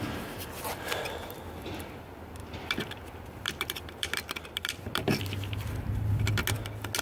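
Knife blade scratching the stator windings of a dishwasher motor: a scatter of short, sharp clicks and scrapes from about three seconds in. It is a scratch test of whether the windings are copper, and they scratch like copper.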